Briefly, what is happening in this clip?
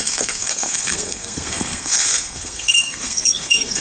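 Footsteps crunching and brushing through dry leaf litter and twigs.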